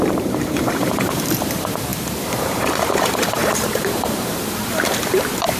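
A spinning reel being cranked as a small smallmouth bass is reeled in: irregular light clicks and patter, with one sharper click near the end.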